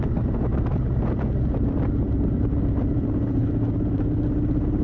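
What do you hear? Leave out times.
Kawasaki VN750 Vulcan's V-twin engine running at cruising speed under wind noise on the bike-mounted microphone.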